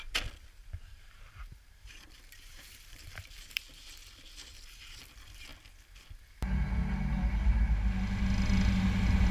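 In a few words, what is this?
snowcat engine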